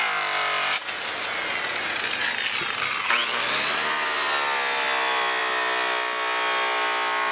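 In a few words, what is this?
rotary buffer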